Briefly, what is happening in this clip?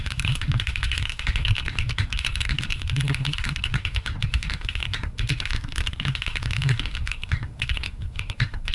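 Continuous fast typing on an Equalz Zer0.9 mechanical keyboard with a polycarbonate plate, linear Gateron Milk switch housings with Kailh Black stems and 67 g JWK springs, and ePBT keycaps, with no dampening. The keystrokes come as a steady, dense stream of soft clacks.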